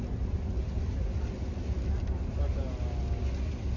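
Steady low rumble of a coach bus's engine and tyres heard from inside the moving bus, with faint voices about three seconds in.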